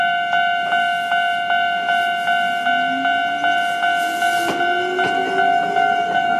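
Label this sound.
crossing bell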